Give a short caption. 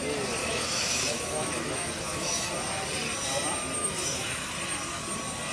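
Jet airliner engines running steadily, with people talking over them.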